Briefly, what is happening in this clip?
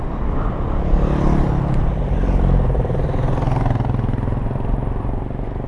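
Wind rushing over the microphone and tyres rolling on asphalt as a Trottibike kick scooter coasts downhill.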